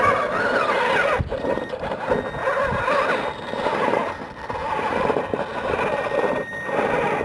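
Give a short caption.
Electric motors and drivetrain of a Traxxas E-Maxx RC monster truck whining in stop-start bursts of throttle as it crawls over rock.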